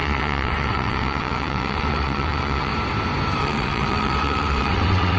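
Tow truck's engine idling steadily, with a faint steady whine above it and a deeper drone that comes in about four and a half seconds in.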